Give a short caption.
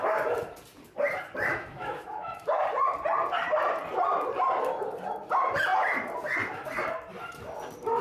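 Many shelter dogs barking over one another in a dense, continuous chorus, with only brief lulls.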